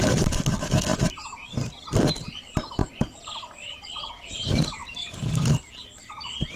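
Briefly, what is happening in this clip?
Hands handling and fitting small plastic pump parts and rubber tubing, with scattered clicks, taps and rustling, while small birds chirp in the background.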